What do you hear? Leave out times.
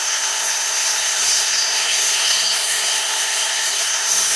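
Electric circular saw running at full speed with a steady high whine, its blade cutting through a plastic figure with a rough rasping hiss.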